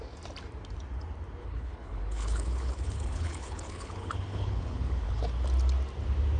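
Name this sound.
pouring water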